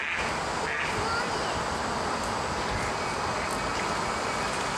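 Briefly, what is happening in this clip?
A duck quacking.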